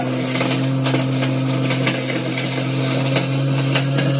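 Franke TE 75 kitchen waste disposal unit running with tap water pouring into it: a steady motor hum under the rush of water, with scattered clicks of food scraps being ground up.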